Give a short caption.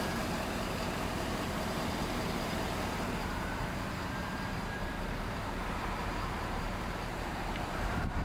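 A 6.7-litre Power Stroke V8 turbo-diesel idling steadily, a constant low drone.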